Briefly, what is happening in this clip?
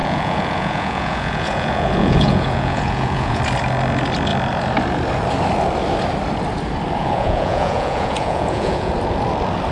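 Steady wind and water noise by the sea.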